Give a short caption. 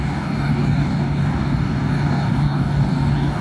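Steady machine running: a constant low hum with a faint high whine over an even noise.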